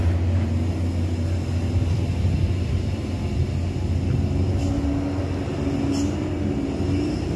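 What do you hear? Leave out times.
Diesel truck engines running steadily.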